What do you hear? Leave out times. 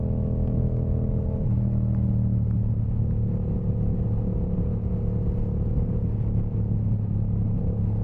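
Yamaha R7 motorcycle engine running through a TOCE full-system exhaust, held at fairly steady revs. Its pitch creeps slowly upward and jumps suddenly a few times.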